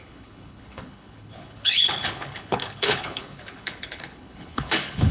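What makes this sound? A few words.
canary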